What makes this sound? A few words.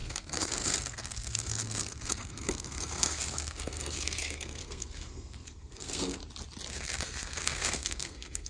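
plastic packaging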